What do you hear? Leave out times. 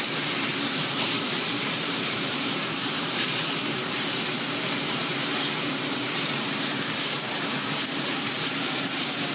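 Meat frying in hot fat in a stainless steel sauté pan over a gas flame.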